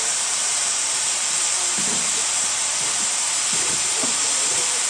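Steady high-pitched hiss of escaping steam, even throughout, with a few faint low rumbles about two and four seconds in.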